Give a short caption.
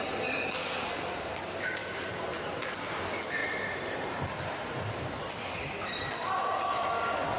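Badminton hall ambience with several games at once: sharp racket hits on shuttlecocks, irregular and overlapping, over background voices of players and spectators, all echoing in the large hall.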